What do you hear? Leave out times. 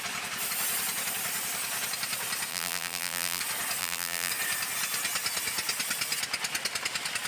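Petrol chainsaw engine mounted in a sawmill rig, running steadily under load as its chain rips lengthwise through a mahogany beam.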